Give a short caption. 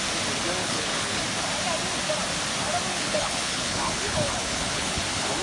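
Mountain waterfall.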